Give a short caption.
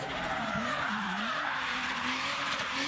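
Drift car's engine revving hard, its pitch rising and falling again and again as the car slides, over continuous tyre squeal and skidding.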